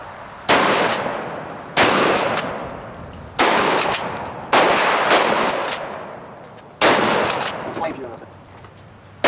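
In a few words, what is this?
shotgun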